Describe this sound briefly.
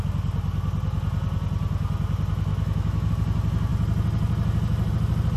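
Kawasaki Vulcan 1700 Voyager's V-twin engine running as the motorcycle rides slowly.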